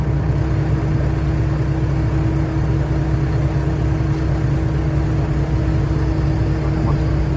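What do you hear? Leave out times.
Diesel railcar KiHa 3710 standing at a platform with its engine idling: a steady low rumble with a constant hum, unchanging throughout.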